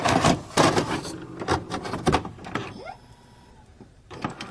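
A quick run of clicks and knocks that thins out about three seconds in, with a few more clicks near the end.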